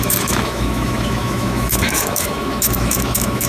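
Nickels being slid and spread across a mat by hand, with scattered light clicks as the coins tap against one another, over a low steady hum.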